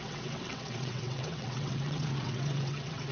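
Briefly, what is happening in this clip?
Water trickling and splashing steadily in a koi fry tank, where the surface is churned white.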